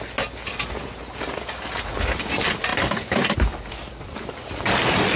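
Someone climbing an aluminium extension ladder: scattered knocks and clunks of boots and hands on the rungs, with the sharpest knock about three seconds in. Near the end comes a short burst of rustling as the climber pushes into the branches.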